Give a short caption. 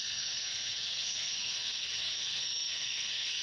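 Sound-decoder turbine sound from a ScaleTrains model of the Union Pacific 8,500 hp gas turbine locomotive: an ear-piercing, jet-like whine and rush with a steady high tone on top.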